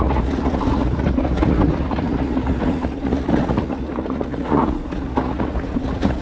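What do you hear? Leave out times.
Mountain bike riding fast down a dry, dusty dirt trail: tyres rolling over the ground and the bike rattling and clattering continuously over the bumps.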